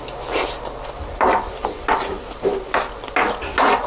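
A metal spoon scraping and scooping rice across a wooden cutting board in a series of short, irregular scrapes, most of them in the second half.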